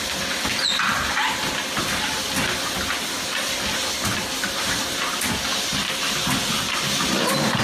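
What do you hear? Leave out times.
Treadmills running with a steady hum and scattered knocks of paws on the belts.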